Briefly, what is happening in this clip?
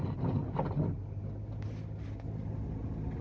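Vehicle engine running and tyres working through a muddy, potholed dirt road, heard from inside the cabin as a steady low hum.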